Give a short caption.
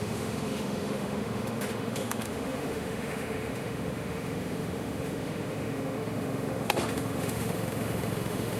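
A small engine, typical of a groundskeeping mower, running steadily throughout.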